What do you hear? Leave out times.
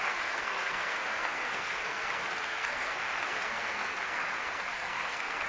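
Concert hall audience applauding steadily.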